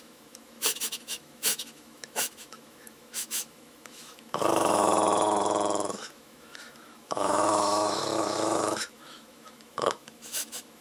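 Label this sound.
dog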